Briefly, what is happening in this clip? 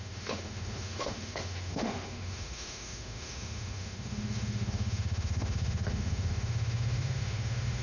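Pad thai rice noodles sizzling in a hot wok, stirred and tossed with a metal ladle that scrapes the pan. Sharp clinks of the ladle against the wok are scattered throughout.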